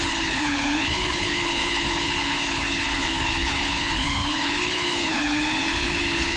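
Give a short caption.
GEPRC FPV quadcopter's brushless motors and propellers whining, the pitch wavering with the throttle.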